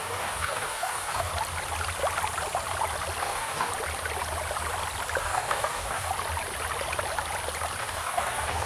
種瓜坑溪, 埔里鎮成功里, Taiwan - Small streams
Small streams
Zoom H2n Saprial audio